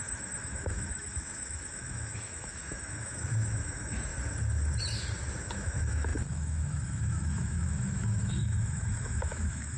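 Steady insect chorus, an even high-pitched buzzing that holds unchanged throughout, over a low, uneven rumble and a few faint clicks.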